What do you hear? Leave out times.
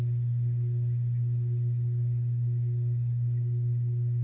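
Steady low electrical hum, one unchanging low tone with a faint higher one above it.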